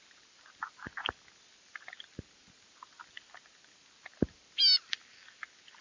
Pakalniai, Lithuania, swamp underwater
hydrophone recording in the swamp. some creature's voice...
Utenos apskritis, Lietuva, 9 May 2020